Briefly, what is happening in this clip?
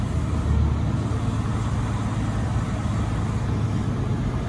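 Freightliner Cascadia semi-truck's diesel engine running steadily with road noise, heard from inside the cab while driving.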